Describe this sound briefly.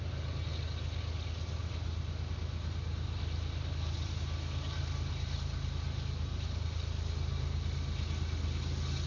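Norfolk Southern freight train's diesel locomotives approaching, their engines running with a steady low drone that grows slowly louder as they near.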